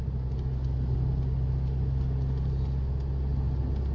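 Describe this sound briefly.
Steady low drone of a car's engine and tyres on the road, heard from inside the cabin while driving.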